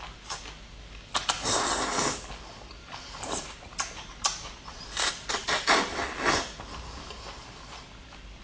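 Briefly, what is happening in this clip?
Mouth noises of eating a wide noodle coated in chili oil and chili flakes: repeated slurps.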